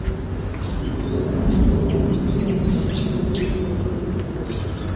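Distant jet airliner overhead, the CFM56 engines of a Boeing 737-900ER: a low noise that swells slightly and eases off. Over it a small bird gives a rapid run of high chirps for about two seconds.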